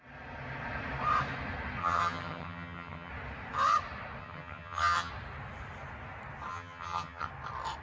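A crow cawing: four loud single caws spaced about a second apart, then several fainter, shorter calls near the end, over a steady low background rumble.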